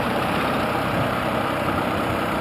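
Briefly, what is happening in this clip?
Honda GX390 single-cylinder OHV engine running steadily, driving a portable band sawmill's blade through a log. The engine note and the cutting noise hold even throughout.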